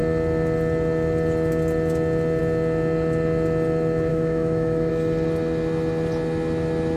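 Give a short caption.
Steady drone of an airliner's turbofan engines heard inside the passenger cabin: a hum of several fixed tones over an even rushing noise.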